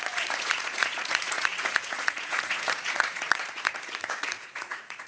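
Audience applauding, many hands clapping densely, dying away about four and a half seconds in.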